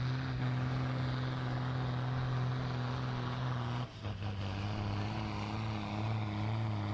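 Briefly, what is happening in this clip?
John Deere farm tractor's diesel engine at full power pulling a weight-transfer sled.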